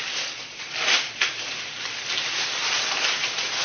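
Packaging rustling and crinkling as a package is handled and cut open, with a couple of sharper crackles about a second in.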